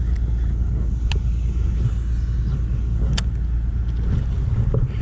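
Wind buffeting the chest-mounted camera's microphone: a steady low rumble, broken by a few sharp clicks.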